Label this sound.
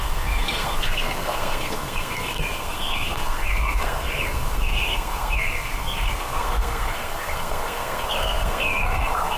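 songbirds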